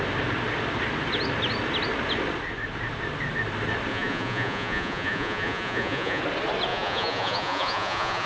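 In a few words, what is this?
bird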